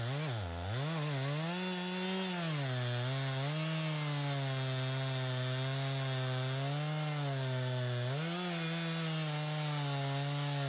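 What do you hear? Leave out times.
Stihl two-stroke chainsaw at full throttle, cutting into the base of a tree trunk in a felling cut. The engine pitch sags and recovers over and over as the chain bogs in the wood.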